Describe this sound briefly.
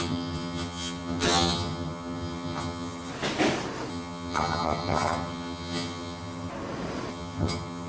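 Clicks and knocks of memory modules being handled and pressed into motherboard slots.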